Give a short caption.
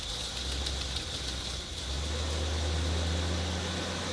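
A 1975 Corvette's 350 small-block V8 cranks briefly.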